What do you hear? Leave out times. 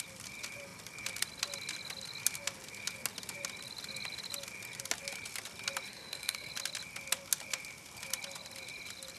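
Campfire crackling in irregular sharp snaps, over a steady background of night chirping.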